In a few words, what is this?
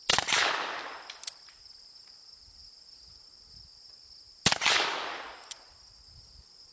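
revolver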